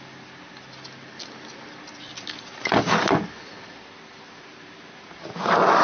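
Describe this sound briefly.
Plastic handling sounds from an Eachine QX90C micro quadcopter and its propellers being worked by hand.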